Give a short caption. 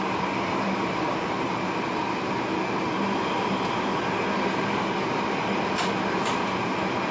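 Electric passenger train running along the line, heard from inside the driver's cab: a steady rolling rush with a constant hum.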